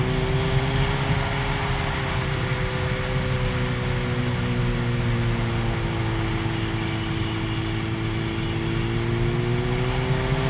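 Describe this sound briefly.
Yamaha FZ1's inline-four engine running under way over steady wind rush.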